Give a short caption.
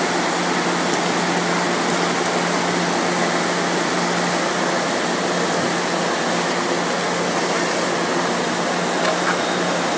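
Steady hum and fan rush of a Pacific Surfliner bilevel passenger car's air-conditioning equipment behind its louvred side grilles, with a low steady tone under it.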